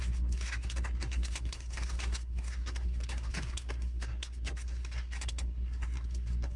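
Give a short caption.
Hailstones striking a moving vehicle's windshield and body as many sharp, irregular clicks, heard from inside the cab over the steady low drone of the vehicle driving.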